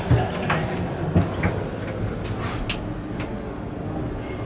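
A wooden yacht cabin door being opened by its handle: several short latch clicks and knocks in the first three seconds, over a steady low background hum.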